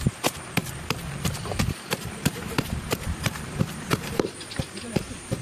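Steady, evenly paced sharp knocks, about three strikes a second, like repeated chopping or pounding.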